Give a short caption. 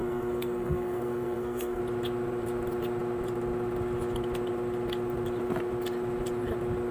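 Soft eating sounds: faint, irregular clicks and smacks of someone biting and chewing slices of ripe papaya, over a steady low hum.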